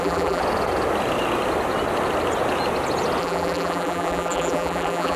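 River water running steadily, with birds calling faintly over it: a fast, high ticking trill twice and a few short high chirps.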